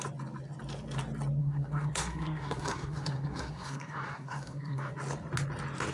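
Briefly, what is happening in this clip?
Hands handling squishy toys: scattered taps, clicks and crackles over a steady low hum.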